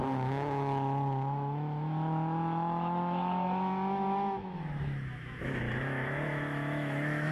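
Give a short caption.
Historic rally car engines revving hard past the camera on a tarmac stage, a Ford Escort Mk2 first. The pitch climbs through each gear and drops at shifts and lifts, and this happens over several runs in a row.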